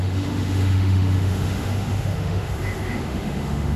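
Hyundai Creta engine idling with a steady low hum. Two short faint high beeps sound about three seconds in.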